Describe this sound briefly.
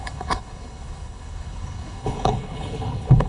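Scattered light clicks and knocks of handling on an air rifle propped on a bipod.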